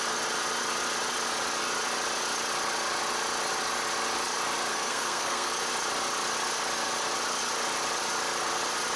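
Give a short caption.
2021 Iseki five-row riding rice transplanter running steadily while planting in a flooded paddy: engine and planting mechanism heard close up, loud and even, with a strong steady hiss over the engine's hum.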